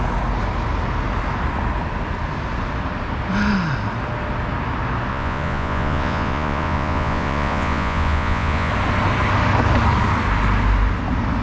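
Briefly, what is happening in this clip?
City street traffic on a helmet-mounted action camera while cycling: a steady rumble of passing cars and wind.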